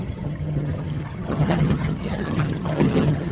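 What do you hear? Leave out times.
Outboard engines of a Cobia 277 centre-console boat idling with a steady low hum, under wind on the microphone and irregular water noise.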